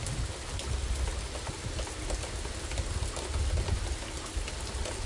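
Heavy rain falling: a steady hiss dotted with the ticks of individual drops, over a low, uneven rumble of gusting wind.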